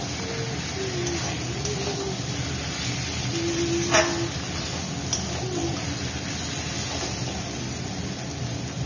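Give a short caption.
Cabbage, pea and potato mixture sizzling as it fries down in a metal kadai, stirred and scraped with a metal spatula that clacks against the pan now and then.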